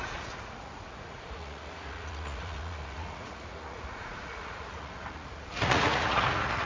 wind and the tree, Small pier, The distance the sound of house demolition
Zoom H6 + Rode NT4